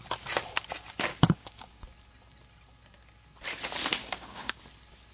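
Handling noise: a run of small knocks and clicks, then a brief rustle about three and a half seconds in.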